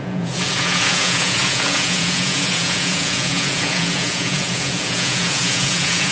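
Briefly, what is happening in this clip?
A steady hum.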